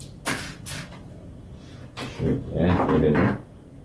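Four short knocks and clatters within the first second, from things being handled on a table while a knife and a strip of apple fruit leather are picked up; a man's voice follows.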